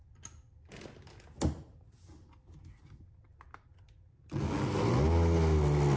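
A few light clicks and knocks, then about four and a half seconds in a 1200-watt Braun MultiQuick 9 hand blender's motor starts running, its pitch rising and then falling as the blade grinds a dense mix of berries and partly crushed almonds that is short of liquid.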